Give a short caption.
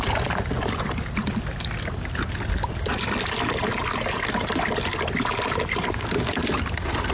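Juice poured from a plastic bottle into a plastic cooler, splashing over the tubs of sherbet inside, over a steady low hum.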